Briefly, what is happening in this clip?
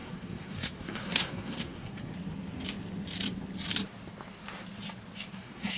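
Crisp, irregular cuts of a long knife slicing pieces off a raw white radish held in the hand, with the pieces dropping into a plastic bowl.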